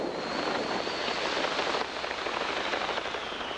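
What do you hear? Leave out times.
Wind rushing over a skydiving cameraman's microphone during the descent under an open parachute: a steady rush of noise.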